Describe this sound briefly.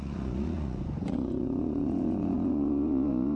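Honda CRF250RX dirt bike's single-cylinder four-stroke engine under load on a trail ride, revs rising and falling with the throttle.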